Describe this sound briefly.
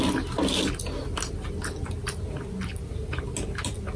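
A person chewing a breaded Wendy's spicy chicken nugget close to the microphone.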